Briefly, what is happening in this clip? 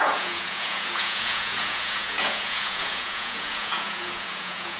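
Shredded cabbage, carrot and capsicum sizzling in oil in a metal kadai, stirred and tossed with a perforated metal spatula. A few sharper scrapes and taps of the spatula against the pan stand out over the steady sizzle.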